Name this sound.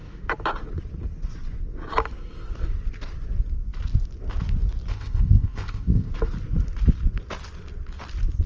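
footsteps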